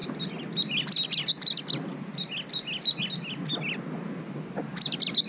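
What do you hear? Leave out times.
Sooty-headed bulbuls (the yellow-vented form) calling.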